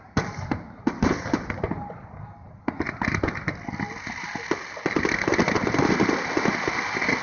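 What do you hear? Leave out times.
Large fireworks display.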